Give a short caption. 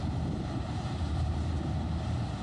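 Mahindra 930 combine harvester's diesel engine and threshing machinery running steadily while it cuts ripe rice.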